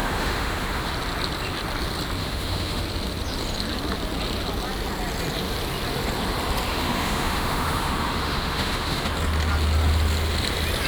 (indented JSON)
{
  "title": "臺灣大學, Zhoushan Rd., Da’an Dist., Taipei City - Follow front trunk",
  "date": "2015-07-28 17:11:00",
  "description": "From the MRT station, Starting from the main road, walking into college, Walking across the entire campus",
  "latitude": "25.02",
  "longitude": "121.54",
  "altitude": "20",
  "timezone": "Asia/Taipei"
}